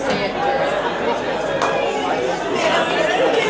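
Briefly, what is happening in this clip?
Crowd chatter: many people talking at once in a large room, a steady hubbub of overlapping voices with no one voice standing out.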